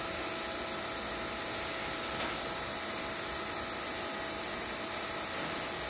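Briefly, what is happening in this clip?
Alloyd rotary blister sealer running.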